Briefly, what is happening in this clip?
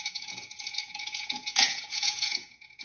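Handling noise from a wall light switch and its wires being worked at the open electrical box: irregular scraping, rattling and clicking of metal and plastic.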